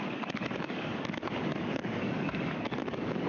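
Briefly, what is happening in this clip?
Aerial fireworks in a rapid star mine barrage.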